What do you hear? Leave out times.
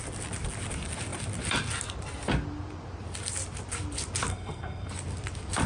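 Kitchen knife cutting an onion on a wooden cutting board, with crisp crackling of papery onion skin being peeled.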